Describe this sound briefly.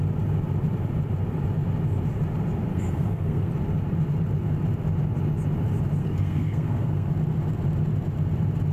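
Steady low cabin noise of an airliner in flight at cruising altitude.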